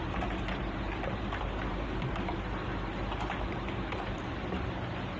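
Computer keyboard typing: irregular keystroke clicks with short pauses between them.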